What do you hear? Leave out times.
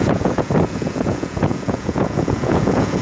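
Motorcycles running at road speed, with heavy wind buffeting the microphone in irregular gusts.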